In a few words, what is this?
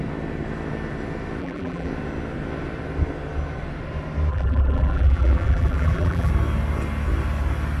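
tractor snowblower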